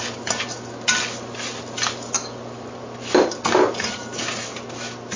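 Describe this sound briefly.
Spoon stirring and scraping sugar around a karahi, with irregular clicks and scrapes of the spoon against the pan.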